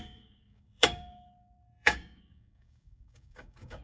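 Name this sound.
hammer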